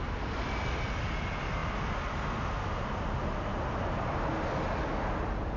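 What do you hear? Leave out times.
Road traffic heard from a moving car: a steady low rumble of tyres and engines, with other vehicles swelling and fading as they pass.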